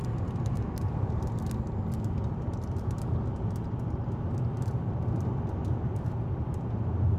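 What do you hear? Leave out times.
Steady road and engine noise of a car driving at highway speed, heard inside the cabin: a low rumble with tyre hiss and a few faint clicks scattered through it.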